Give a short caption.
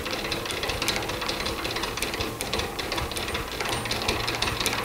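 Lathe cross slide cranked by hand through its travel: faint, steady clicking and rattling from the cross-slide handwheel and leadscrew.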